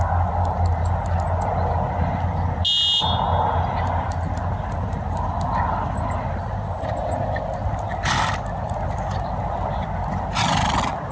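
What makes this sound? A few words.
outdoor ambience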